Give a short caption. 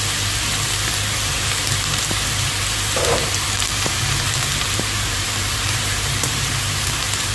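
Oil sizzling steadily in a frying pan of diced carrots, peas and liver as cooked rice is added.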